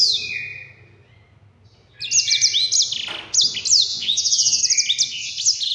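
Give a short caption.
Caged sanger, a small canary-like finch, singing in long rolling phrases of rapid, high, clear twittering notes. The phrases are broken by short pauses.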